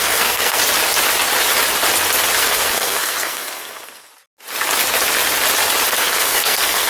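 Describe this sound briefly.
Steady rain falling, a soft even hiss with scattered small drop ticks.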